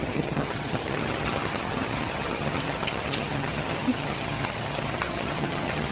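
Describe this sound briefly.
Steady heavy rain falling on a concrete path and the surrounding plants.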